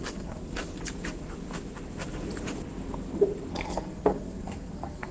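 Close-miked mouth sounds: chewing with many small wet clicks, then, about three seconds in, a few swallows of water drunk from a glass.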